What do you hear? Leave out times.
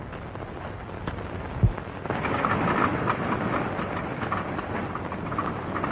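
Steady hiss and crackle of an early 1930s optical film soundtrack, with two sharp low pops.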